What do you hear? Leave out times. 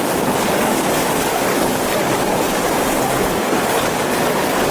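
Steady rush of white-water rapids in a small stream, an even wash of water noise.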